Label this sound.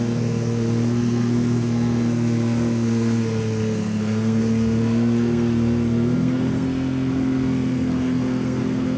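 jet ski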